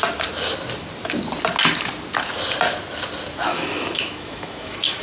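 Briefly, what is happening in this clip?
A person chewing and biting grilled pork sekuwa and rice, with many small irregular crunches and wet mouth clicks.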